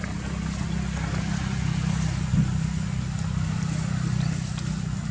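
A steady low rumble, with a few faint clicks and rustles and a thin high tone held throughout.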